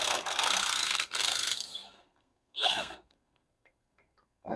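Impact wrench hammering in a few bursts on a seized steering gearbox mounting bolt that will not turn, stopping about one and a half seconds in.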